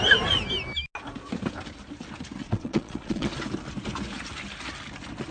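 A brief high, wavering squeal that cuts off about a second in. Then quieter scattered clicks and scuffling as a litter of puppies crowds round a bowl of milk and starts to feed.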